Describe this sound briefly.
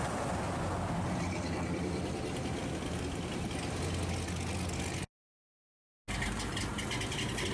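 Classic American V8 muscle cars, among them a Pontiac GTO and a Chevelle, driving past one at a time, their engines running and revving as they pull away. The sound is cut into several short clips.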